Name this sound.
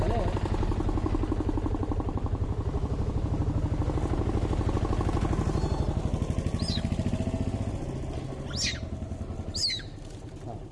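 engine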